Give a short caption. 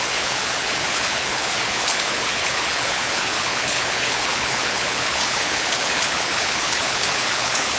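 Heavy tropical rain falling steadily onto standing water and foliage, a dense even hiss with a few sharper drop ticks now and then.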